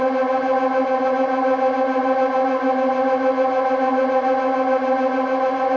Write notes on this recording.
Sounds of a Dell 10Gbit networking switch, recorded with self made contact microphones, (Sony PCM D50, DIY contact mics)